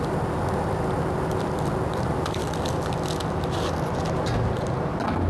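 Scissors cutting across a length of burlap, a steady coarse crunching of the blades through the fibres with small clicks, and a brief louder sound about five seconds in.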